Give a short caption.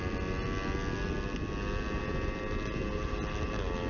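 Kawasaki Ninja 300's parallel-twin engine running hard at high revs under wind noise.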